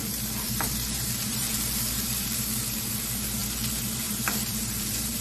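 Chopped onions and freshly added ginger-garlic paste sizzling steadily in hot oil in a non-stick pan, stirred with a spatula that gives a few light scrapes and taps.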